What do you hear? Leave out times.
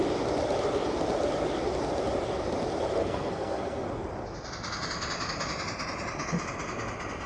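Gauge 1 live-steam model trains running on garden track: the wheels of the locomotives and tank cars rolling and clacking over the rails.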